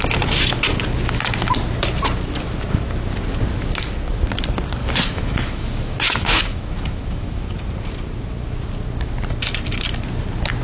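Four-week-old Shetland sheepdog puppies scrabbling on a quilt and pawing at a wire exercise pen: scattered short scratches and rustles, with the loudest pair about six seconds in.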